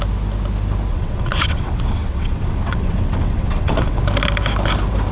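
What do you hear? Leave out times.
A few sharp clicks and ticks over a steady low hum.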